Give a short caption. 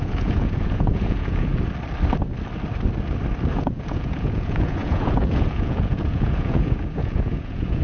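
Mountain bike running downhill on a rough track: wind rushing over a GoPro microphone, with tyre rumble and frame rattle.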